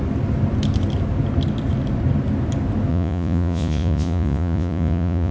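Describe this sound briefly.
Steady low rumble of room noise.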